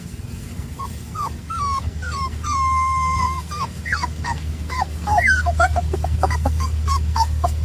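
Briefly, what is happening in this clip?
Three-week-old Labrador puppies whimpering and squeaking in many short high calls.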